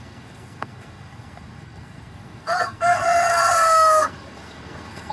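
Rooster crowing once: a short first note, then a long held call that falls slightly in pitch, about two and a half seconds in.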